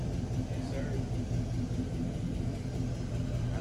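Chevrolet Caprice Brougham's engine idling with a steady, pulsing low rumble through its exhaust, which is only loud once it gets gas.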